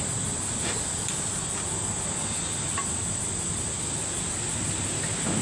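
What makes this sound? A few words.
hand tools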